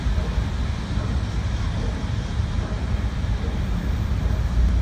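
Steady rumble of highway traffic on the overpass, with wind buffeting the microphone in the low end.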